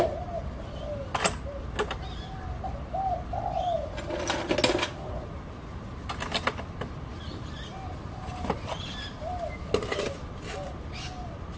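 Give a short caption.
Birds calling with short, low, repeated notes, over scattered clinks and knocks as a metal paint-tin furnace and a gas torch are handled and set on a wooden bench.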